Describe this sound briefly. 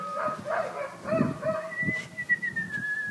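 A person whistling to call puppies: a short rising whistle.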